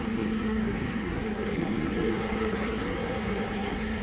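Steady room noise: a constant low hum with a few fixed tones over an even hiss, unchanging throughout.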